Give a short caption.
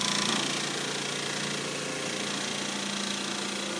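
Mattress quilting machine running, its sewing head rapidly stitching through a quilted mattress panel: a dense, steady mechanical chatter with a machine hum underneath.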